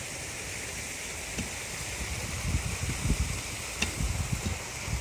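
Rake tines scratching over dry, bare soil as a patch of dirt is raked, a steady scraping hiss with irregular low rumbles in the second half.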